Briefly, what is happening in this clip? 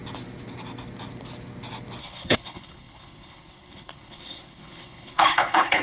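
Pencil scratching on a pad of paper as someone writes, over a faint steady room hum.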